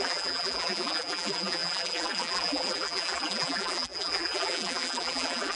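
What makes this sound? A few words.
stream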